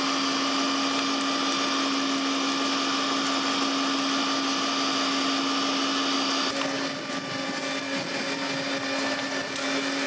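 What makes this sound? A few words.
fire engine pump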